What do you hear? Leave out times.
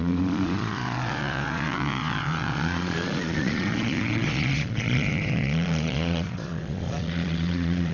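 Several engines running at once, overlapping, their pitch rising and falling again and again as they rev up and ease off.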